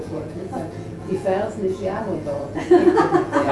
kellerstüberl wild, grillparzerstr. 5, 6020 innsbruck